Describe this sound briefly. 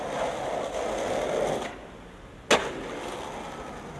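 Skateboard wheels rolling on smooth pavement and concrete, broken by sharp clacks of tail pops and landings.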